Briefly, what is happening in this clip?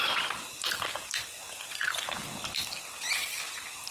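Close-miked mouth sounds of a person sipping soda through a straw from a nearly empty cup and swallowing.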